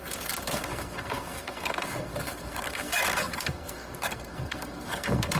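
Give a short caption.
Irregular plastic clicks, knocks and scrapes as a double DIN stereo in its mounting kit is handled and slid into the dash opening.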